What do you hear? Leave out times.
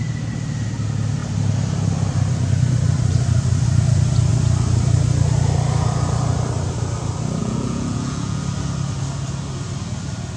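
A motor vehicle's engine passing by.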